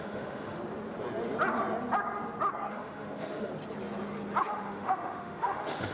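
German Shepherd barking at a helper in the blind, the hold-and-bark of a Schutzhund protection exercise. Two or three barks come about two seconds in, then four quicker ones near the end.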